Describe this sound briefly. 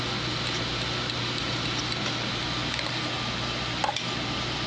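Metal spoon stirring a thick wine-and-flour paste in a glass mug, clicking rapidly against the glass in two busy spells.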